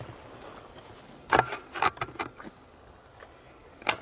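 A few sharp crunches and snaps of steps in dry fallen leaves, bunched together about one and a half seconds in, with one more near the end, over quiet woods.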